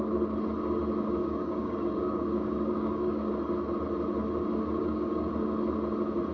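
Jeep running steadily, heard from a camera mounted at the front axle: a constant drone from the drivetrain with a low rumble underneath.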